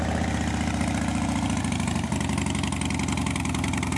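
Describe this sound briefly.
2013 Harley-Davidson Dyna Street Bob's V-twin engine idling steadily through aftermarket Vance & Hines exhaust pipes.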